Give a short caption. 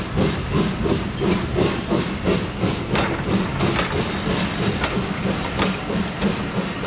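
A steam-hauled train passing.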